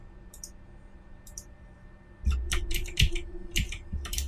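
Computer keyboard clicks: a couple of single clicks, then a quick run of keystrokes from about two and a half seconds in, the undo shortcut Ctrl+Z pressed four times.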